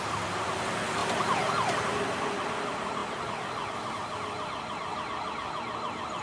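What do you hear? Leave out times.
City street traffic ambience with a siren.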